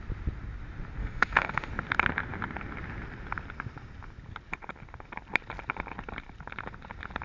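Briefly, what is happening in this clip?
Skis scraping and carving over packed snow, with many short, sharp, irregular scrapes over a low rumble of wind on the microphone.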